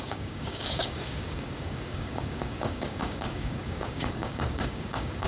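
About a dozen light, sharp plastic clicks as the PCV valve's round plastic cap is handled and pressed onto the valve cover over its membrane and spring, starting about two and a half seconds in, the later ones in quicker runs.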